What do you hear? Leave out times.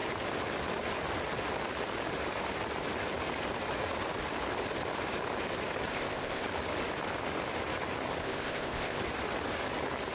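Heavy rain pouring steadily onto banana plant leaves, an even, unbroken hiss.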